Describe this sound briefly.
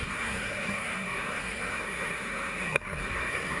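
Two-stroke racing outboard on an A-Stock hydroplane running flat out, with rushing wind and water. Its pitch holds steady.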